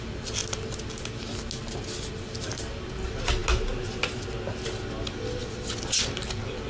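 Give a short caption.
Trading cards and their packaging being handled.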